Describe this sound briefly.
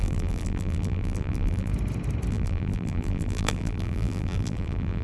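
Steady low background rumble with a faint high whine, over which book pages rustle and tick lightly as they are flipped and handled.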